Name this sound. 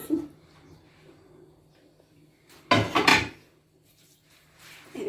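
wooden spoon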